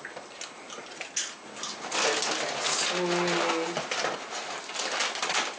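Soft rustling and scuffling as two Jack Russell terriers jump and paw at a person on a leather couch, with a short hummed voice note about three seconds in.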